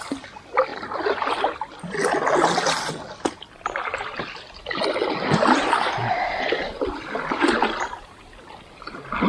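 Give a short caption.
Double-bladed kayak paddle strokes: the blades dipping into and pulling through river water.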